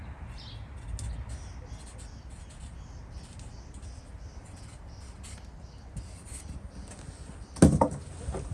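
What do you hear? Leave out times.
Scattered knocks and clatters of hands-on cooking work, in bunches with quiet stretches between: firewood handled at a metal fire box, and a knife and metal bowls on a wooden table. Birds chirp faintly.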